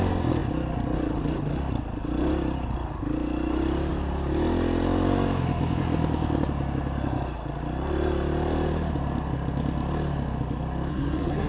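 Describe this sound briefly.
Honda 230 single-cylinder four-stroke dirt bike engine running under way, its pitch rising and falling as the throttle is worked and the gears change, with rattling from the bike over rough trail.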